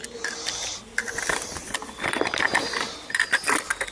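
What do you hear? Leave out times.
A bag and clothing being rummaged and rearranged close to the microphone: irregular rustling of fabric with quick clicks and knocks.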